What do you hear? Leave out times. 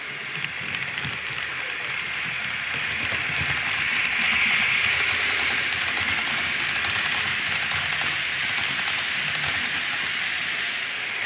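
Model steam train passing on a layout.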